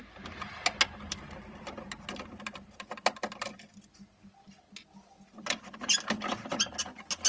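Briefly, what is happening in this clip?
A screwdriver undoing screws on a boiler's plastic control-panel housing, with the panel being handled.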